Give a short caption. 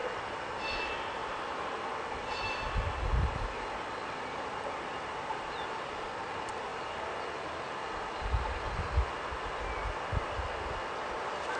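Class 50 steam locomotive standing and simmering.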